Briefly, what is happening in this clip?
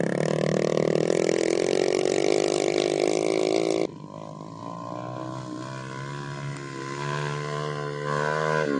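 Small trail motorcycle engines revving while hauling heavy sacks of rice over soft ground, the pitch rising and falling again and again as the throttle opens and closes.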